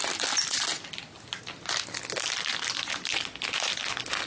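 Thin black plastic packaging wrapper crinkling as it is handled and pulled open by hand: a burst of crinkling for about a second, a short lull, then a longer stretch of crinkling that stops shortly before the end.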